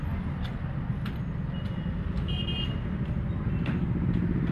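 Street traffic noise: a steady low rumble of passing vehicles, with a short high-pitched horn toot about two and a half seconds in and a few sharp clinks of steel utensils.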